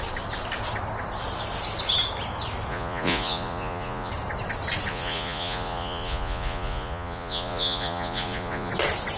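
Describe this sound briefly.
Small birds chirping throughout.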